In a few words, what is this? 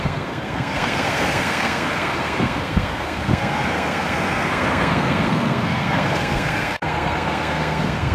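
surf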